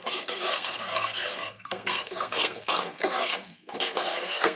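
A spatula stirring and scraping a wet mash of potato and vegetables around a pan, in repeated strokes with a few short pauses.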